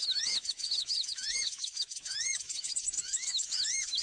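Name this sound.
bird calls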